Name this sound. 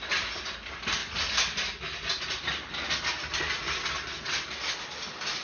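chain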